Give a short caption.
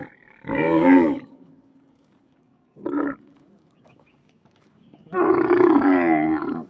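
Dromedary camel calling repeatedly.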